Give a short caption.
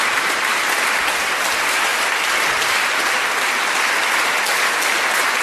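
Audience applauding.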